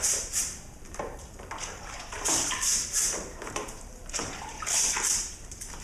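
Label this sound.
brush scrubbing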